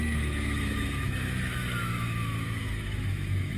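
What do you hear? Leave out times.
Side-by-side UTV engine running steadily on a trail.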